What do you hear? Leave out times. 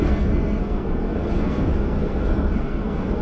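City bus heard from inside the cabin while driving at steady speed: a constant low drone of drivetrain and tyres on the road, with faint steady tones and small rattles from the bus's fittings.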